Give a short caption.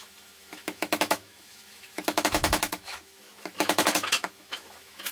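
A wood chisel being struck in rapid bursts of quick taps, five bursts in all, as it chops out the waste between the fingers of a comb joint in a wooden board.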